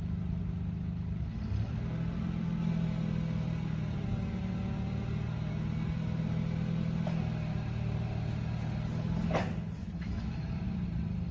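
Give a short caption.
Caterpillar GP15N LPG forklift's engine running, its note rising and falling as the truck is driven and the mast raised.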